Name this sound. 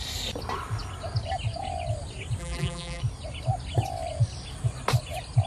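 birds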